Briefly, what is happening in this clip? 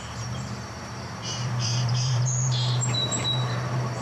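Hummingbirds, likely ruby-throated, giving high, sharp chip calls and short squeaky chatters in scattered bouts.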